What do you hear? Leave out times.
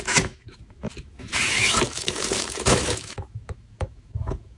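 A cardboard product box and its packaging being opened and handled.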